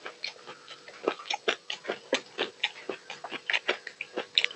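Close-miked eating sounds: rice being mixed by hand on a steel plate, with mouth sounds of chewing, giving an irregular run of short, wet clicks and smacks, several a second.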